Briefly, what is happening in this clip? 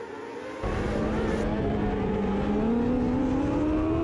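Several midget race cars running on a dirt oval, heard from beside the track as overlapping engine notes that waver in pitch.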